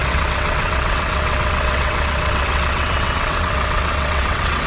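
Engine of a truck running steadily at low speed, heard from inside the cab as a low, even drone.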